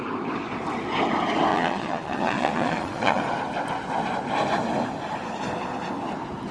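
A motor running steadily, with wind buffeting the microphone.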